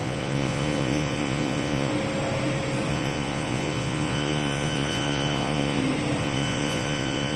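Rubber extrusion and microwave vulcanization line machinery running with a steady, loud hum. A thin high whine comes and goes in the second half.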